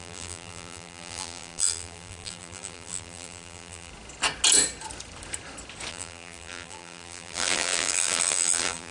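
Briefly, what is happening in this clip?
Thin steel brake-pad retaining clips clinking and scraping against the caliper carrier as they are pressed into place by hand.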